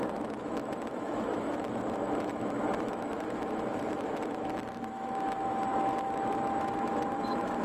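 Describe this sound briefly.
A car driving at highway speed, heard from inside the cabin: steady tyre and road noise with engine hum.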